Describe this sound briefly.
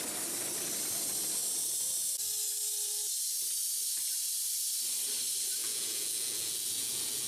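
A 5-inch gauge Duchess Class live steam locomotive running along the track: a steady, loud rushing hiss of steam and running noise.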